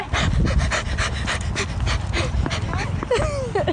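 Breathless, wheezy laughter in quick breathy gasps, about four or five a second, with wind rumbling on the phone's microphone and a short squealing laugh near the end.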